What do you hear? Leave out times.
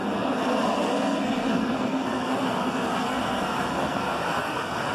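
Freight train of tank wagons passing close at speed: a steady rumble and rattle of steel wheels on the rails.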